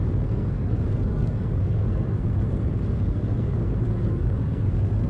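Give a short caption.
Jet airliner's engines at takeoff thrust, heard from inside the cabin: a loud, steady low rumble and roar through the takeoff roll and liftoff.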